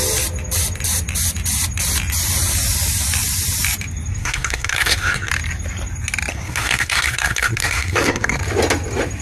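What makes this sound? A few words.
spray can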